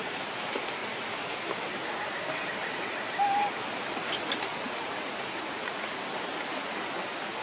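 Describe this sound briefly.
Steady outdoor background hiss.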